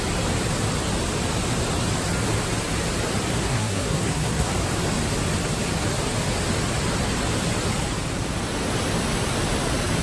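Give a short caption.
Waterfall heard up close: a loud, steady rush of falling water.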